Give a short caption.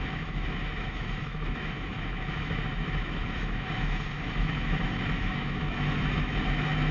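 Vespa PX200 scooter's two-stroke single-cylinder engine running steadily while being ridden along a road, mixed with wind noise on the microphone.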